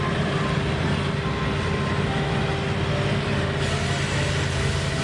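Mobile crane truck's engine running steadily, a continuous heavy mechanical drone.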